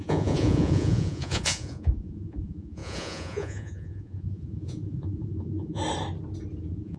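A young woman gasping and breathing out hard in shocked surprise, with two sharp knocks about one and a half seconds in, another breathy gasp a second later, and a short voiced outburst near the end.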